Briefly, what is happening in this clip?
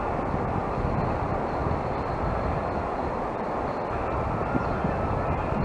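Steady, even outdoor background noise by a river, low in pitch and without any distinct events.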